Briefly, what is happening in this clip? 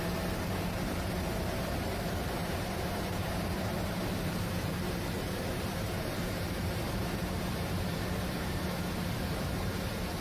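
Pietro Carnaghi ATF-14 TM CNC vertical turn-mill center running under power: a steady hiss over a low hum.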